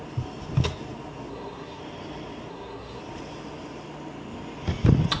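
Steady low background hum, broken by a few short knocks and a cluster of bumps near the end, typical of a handheld camera being moved about.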